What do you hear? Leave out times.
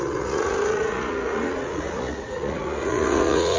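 A car's engine revving hard and unevenly, rising and falling, as the car spins donuts on pavement.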